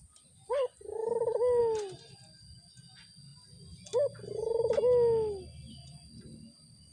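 Ringneck dove (burung puter) cooing twice, about three and a half seconds apart. Each call is a short rising note followed by a longer rolling, purring coo that drops in pitch at the end.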